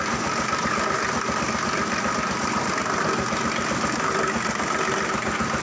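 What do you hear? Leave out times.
Engine-driven plastic recycling machinery running steadily: a plastic grinder and washing line, with a steady high tone through the din.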